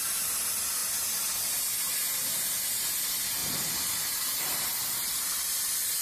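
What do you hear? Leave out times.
CNC plasma cutter torch cutting steel plate: a loud, steady hiss from the arc and its air jet.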